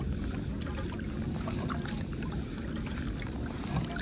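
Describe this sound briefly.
Water rushing and lapping along the hull of a Dagger Stratos touring kayak as it moves through the lake, with scattered small drips and taps.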